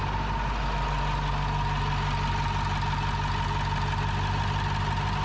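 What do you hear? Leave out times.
Ford 7.3 L Powerstroke turbo-diesel V8 idling steadily with its valve covers off and rocker arms exposed, on its first run after new beehive valve springs were fitted, with a steady high whine over the engine note. It sounds pretty good: no sign of trouble from the new springs.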